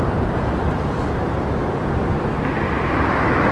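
Steady road-traffic noise, an even low rumble with no distinct events, growing a little louder near the end.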